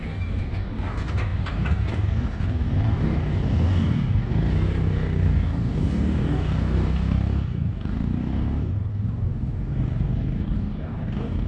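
Royal Enfield Himalayan's single-cylinder engine pulling away and accelerating on the road, its pitch rising with each pull and dropping at the gear changes, over wind noise.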